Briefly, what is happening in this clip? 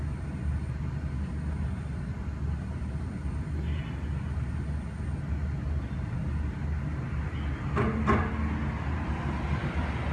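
Steady low background rumble.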